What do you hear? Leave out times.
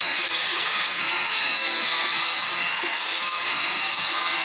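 Handheld rotary tool running with a steady high whine, its small bit grinding on a decorated bottle's surface, the grinding swelling in short patches.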